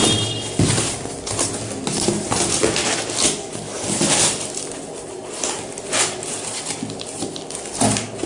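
A cardboard box being pulled open and handled: flaps scraping, rustling and knocking in short irregular scuffs, with a sharper knock about eight seconds in.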